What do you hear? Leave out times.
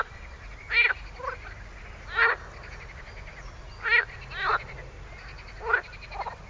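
Frogs croaking in a chorus.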